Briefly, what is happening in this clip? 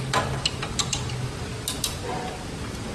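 Scattered light metallic clicks and clinks as hands work a bolt at a car alternator's mounting bracket.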